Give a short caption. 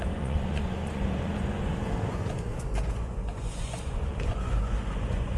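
Engine and road noise of a moving vehicle: a steady low rumble, with a few faint clicks.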